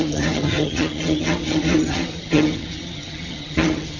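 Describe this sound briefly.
Irregular metal scraping and rubbing strokes as a threaded socket welded into the steel tank is worked clean of weld spatter.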